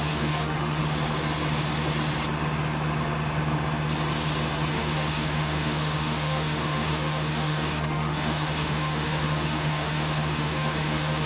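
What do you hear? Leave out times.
Airbrush spraying paint onto small model parts, a steady hiss that stops briefly many times as the trigger is let off, over the constant hum of a small air compressor.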